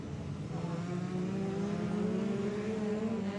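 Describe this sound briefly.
BriSCA F2 stock car engines running hard as the cars race around the oval, their notes drifting up and down as drivers accelerate and ease off.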